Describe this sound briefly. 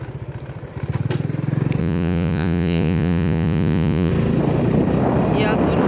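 Motorcycle engine running while riding along a town street.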